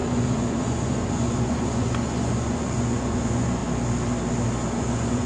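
Steady mechanical hum of a rolled ice cream cold-plate machine's refrigeration compressor and fan running, with a light tap about two seconds in.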